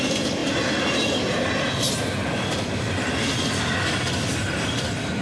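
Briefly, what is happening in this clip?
Double-stack intermodal container train rolling past at close range: a loud, steady rumble of steel wheels on the rails.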